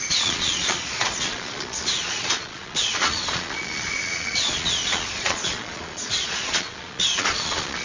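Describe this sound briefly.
3D EPS panel wire-mesh welding machine running: dense repeated clicks and clanks from its pneumatic welding heads and wire feed, with a low hum.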